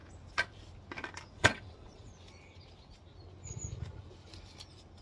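Hand-handling noises: a few sharp plastic clicks and taps, the sharpest about a second in, then a brief rustle and low rumble of crumpled plastic being handled around three and a half seconds in, with a faint bird chirp.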